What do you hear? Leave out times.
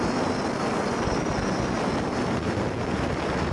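Quadcopter's four Sunnysky 2212 1400Kv brushless motors spinning 8x4.5 props, heard from the onboard camera.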